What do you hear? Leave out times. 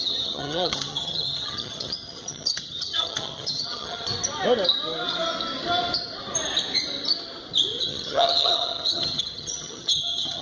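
A basketball being dribbled and bouncing on a hardwood gym floor during play, the impacts coming irregularly. Spectators' voices and shouts echo through the large gym.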